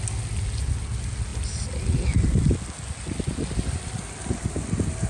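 Wind buffeting the microphone outdoors: a low rumble with uneven gusts, loudest a little past the middle.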